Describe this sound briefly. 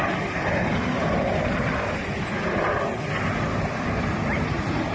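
Wind buffeting the microphone: a steady, rumbling noise that swells and drops.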